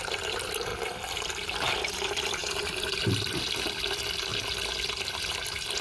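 Dark red Black Doctor wine running in a steady stream from a press outlet pipe into a plastic basin, splashing into the pooled liquid. This is free-run wine from fermented grapes, flowing as the press is loaded and before any pressing. A single soft low thud comes a little past halfway.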